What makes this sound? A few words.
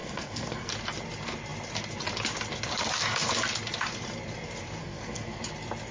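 pepper mill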